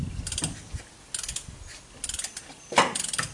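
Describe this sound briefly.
Ratchet wrench clicking in short, irregular strokes as the Toyota 1NZ engine is turned over by hand, with oil squirted into the cylinders to build up compression.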